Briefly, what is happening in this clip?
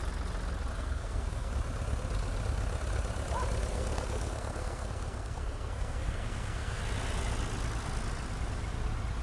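Vintage tractor engines running steadily as tractors drive past one after another.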